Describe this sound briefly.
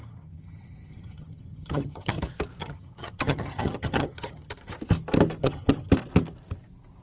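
A fast, irregular run of knocks and slaps on the boat's deck as a freshly landed fish is handled and unhooked.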